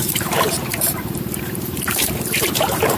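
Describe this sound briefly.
Water lapping and splashing against the hull of a small outrigger boat, with scattered short clicks and splashes. A steady low engine hum runs underneath.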